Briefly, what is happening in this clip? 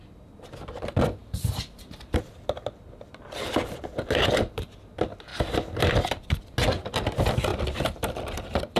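A cardboard Funko Pop box and its clear plastic tray being opened and handled: sharp clicks and taps from flaps and plastic, with stretches of rustling and scraping.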